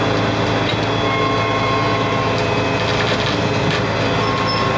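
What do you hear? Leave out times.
Diesel engine of a heavy tri-axle tow truck running at a steady speed, a constant low drone.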